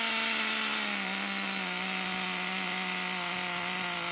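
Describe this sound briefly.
Small two-stroke glow-fuel (nitro) engine of an XTM 24.7 RC car catching and running with a high, buzzing idle that slowly settles to a lower steady pitch.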